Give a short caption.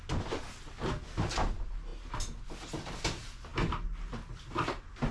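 A heavy double passenger seat being shifted about on the van floor, with irregular knocks and bumps.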